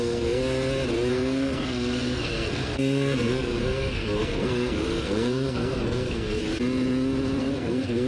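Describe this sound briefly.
Suzuki RM250 two-stroke dirt bike engine, ridden hard: its pitch climbs and drops again and again as the rider opens and shuts the throttle and shifts through the gears.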